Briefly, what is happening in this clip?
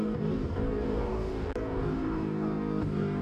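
Yamaha MT-03's parallel-twin engine breathing through an SC-Project full exhaust, ridden at highway speed. Its pitch climbs under throttle and drops back again and again as the rider rolls on and off.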